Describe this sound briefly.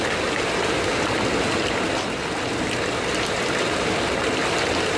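Heavy rain falling on a corrugated metal roof, heard from beneath it as a steady, dense patter.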